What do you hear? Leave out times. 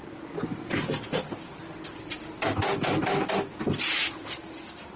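Hammer tapping on a bar-clamped wooden side-table glue-up.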